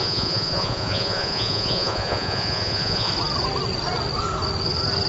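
Insect trilling steadily at a high pitch, typical of a cricket, breaking off briefly every second or two, with faint chirping calls underneath.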